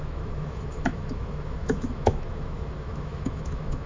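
Computer keyboard being typed on: scattered separate key clicks, the sharpest a little after two seconds in, over a steady low hum.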